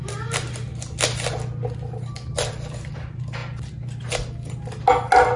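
Cauliflower leaves being snapped and torn off the head by hand: scattered crisp cracks, with two louder snaps near the end.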